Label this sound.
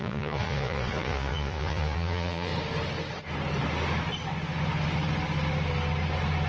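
excavator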